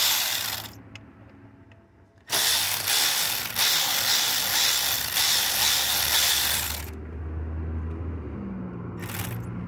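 Milwaukee cordless electric ratchet with a Torx bit, spinning out a steering column bolt. It runs in a short burst, pauses, runs again for about four and a half seconds, then gives one brief burst near the end, with a low steady hum underneath in the later part.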